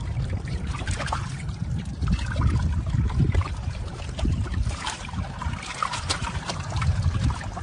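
Shallow water trickling and sloshing, with small irregular splashes and clicks scattered throughout.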